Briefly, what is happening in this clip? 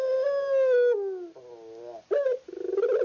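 A caged puter dove (Barbary dove) cooing.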